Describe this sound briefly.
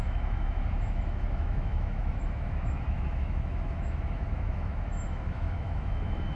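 Steady low rumble of ship engines, with a faint steady high whine over it.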